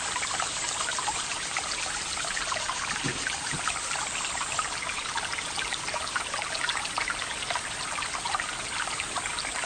種瓜坑溪, 埔里鎮成功里, Nantou County - small stream
Brook, small stream, Sound of water
Zoom H2n MS+XY+Spatial audio